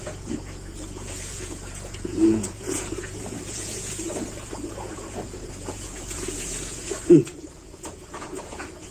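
Eating by hand: rice and curry being mixed and chewed, with small wet clicks and mouth noises. Two short, low voiced sounds come about a third of the way in and near the end; the second slides down in pitch and is the loudest moment.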